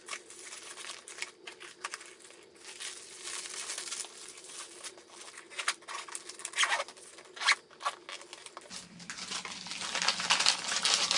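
Plastic bags and packaging rustling and crinkling as items are pushed into a soft fabric carry-on bag, with scattered scrapes and light knocks; the handling gets busier over the last few seconds.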